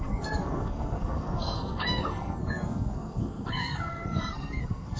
Montreal: St. Lawrence River at Verdun - St. Lawrence River at Verdun
equipment used: IRiver IFT-300 MP3 Player
Seagulls screaming on the ice of freezing St. Lawrence River at Verdun
QC, Canada, 15 February 2006, 17:00